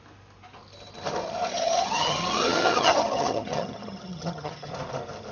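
Two contra-rotating brushless motors with propellers spun up on the throttle and back down. The whine starts suddenly about a second in, rises in pitch with a steady high tone over it, then falls away about two seconds later.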